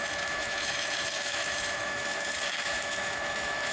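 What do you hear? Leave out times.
Stick (MMA) welding arc crackling and sizzling steadily as a small inverter welder set to 102 amps lays a bead on steel plate.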